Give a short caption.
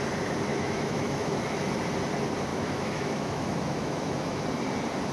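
Blast furnace taphole during tapping: a steady, even rushing noise as flame and sparks jet from the taphole, with a faint low hum underneath.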